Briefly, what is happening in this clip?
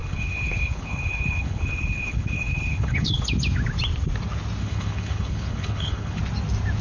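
Birds calling.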